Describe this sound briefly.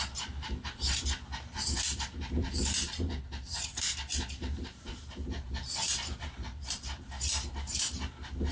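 Grooming scissors snipping through matted fur on a dog's head.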